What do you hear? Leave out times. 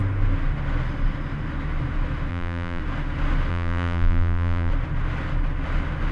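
Mercedes-AMG A45 being driven, heard mostly as wind noise and low road rumble, with the engine barely audible under the wind.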